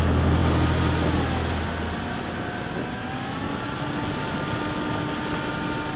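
Onboard sound of a HobbyKing Bixler 3 RC plane in flight: the whine of its electric motor and propeller, gliding up and down in pitch as the throttle changes, over wind rushing past the airframe. A deeper hum is heard under it and stops about one and a half seconds in.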